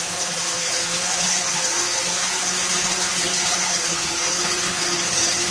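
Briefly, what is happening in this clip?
Yuneec Typhoon H hexacopter's six electric motors and propellers buzzing steadily in flight, with whining tones that waver slightly.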